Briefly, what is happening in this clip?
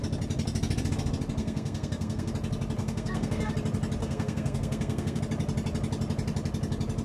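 Outrigger boat's engine running steadily at a constant speed.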